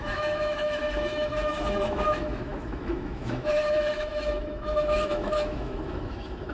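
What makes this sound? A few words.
horn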